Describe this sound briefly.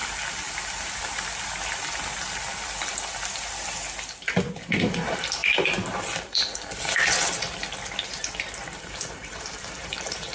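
Tortilla frying in shallow oil in a nonstick pan, a steady hiss of sizzling oil.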